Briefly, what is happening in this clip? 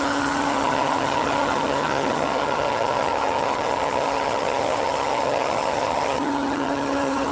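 Small hot-air fryer of the popcorn-popper kind running, its fan motor blowing hot air with a steady hum to fry vadiyalu without oil.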